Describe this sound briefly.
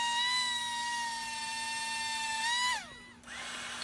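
Corded handheld power sander with 60-grit paper running with a steady high whine while sanding wood wedges flush in the top of an axe handle.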